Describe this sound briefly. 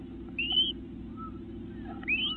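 Great crested flycatcher calling.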